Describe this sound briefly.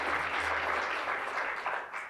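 Audience applauding.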